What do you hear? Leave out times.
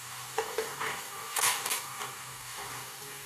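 Metal coins clinking as a parrot handles them and drops them into a toy coin bank. Small clicks and scrapes.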